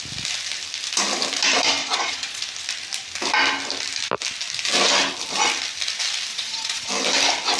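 Spatula scraping and turning rice pulao in a steel kadai, in irregular strokes, with a sharp metal clink about four seconds in.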